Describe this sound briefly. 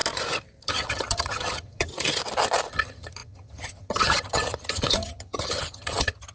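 A string of short kitchen handling noises, each cut off abruptly: grated coconut squished and squeezed by hand in water, and raw blue crabs clattering on a metal wok.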